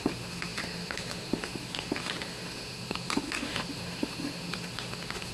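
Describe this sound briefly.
Screwdriver tightening the cable clamp screws on a plastic extension cord plug: irregular small clicks and ticks as the tip works in the screw heads.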